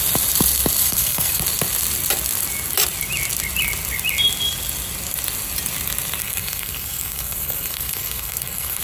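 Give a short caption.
Uttapam batter frying on a hot tawa.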